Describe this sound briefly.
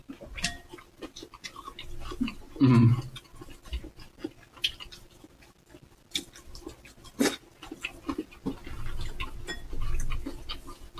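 Two people eating roasted whole Job's tears grains from bowls: chewing.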